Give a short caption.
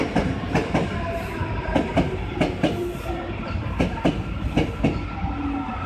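Kita-Osaka Kyuko 8000 series electric train pulling into the station past the platform.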